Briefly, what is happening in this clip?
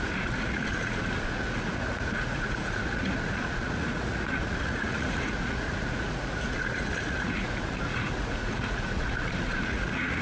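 Stand-up paddle strokes.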